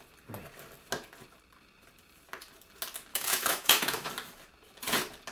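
Stiff plastic packaging crinkling and crackling as it is cut open with a Buck 119 fixed-blade knife, with scattered clicks, a louder stretch of crackling about three seconds in and another burst near the end.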